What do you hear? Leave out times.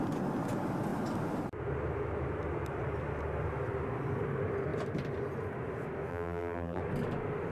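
Steady rushing cabin noise of a Boeing 777-300ER in cruise: airflow and engine drone.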